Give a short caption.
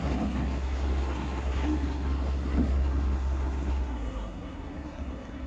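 Heavy diesel equipment engines running, a deep steady rumble with a few faint clatters.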